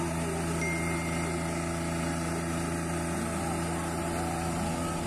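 Tractor diesel engines running steadily with an even drone, pulling against each other in a tractor tug-of-war.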